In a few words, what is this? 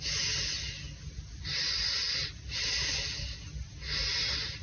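breathing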